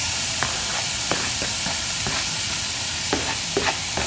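Chopped onions, carrot and garlic sizzling as they land in a hot frying pan greased with the fat left from browning chorizo. A wooden spoon taps and scrapes several times as it pushes them off a flexible plastic cutting mat.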